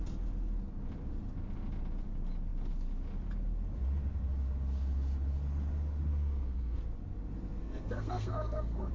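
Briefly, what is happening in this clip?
Diesel engine and road noise inside the cab of a moving Renault van.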